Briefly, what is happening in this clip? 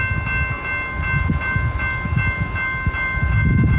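Railway level-crossing bell ringing steadily as a steam locomotive approaches.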